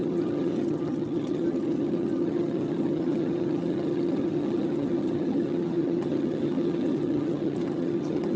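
Inside the passenger cabin of an Embraer 190 taxiing on its General Electric CF34 turbofans at low power: a steady engine hum with one constant droning tone over an even rush of cabin noise.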